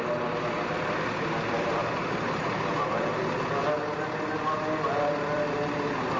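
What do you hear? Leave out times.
Steady garage din: a vehicle engine running with indistinct voices in the background.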